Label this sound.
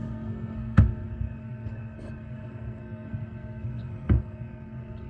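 incubator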